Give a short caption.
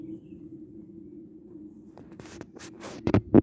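Outdoor field ambience: a steady low hum with faint bird chirps.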